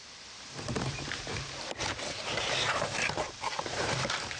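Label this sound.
cardboard box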